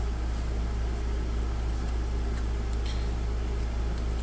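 A steady low hum at an even level, with a few faint light ticks.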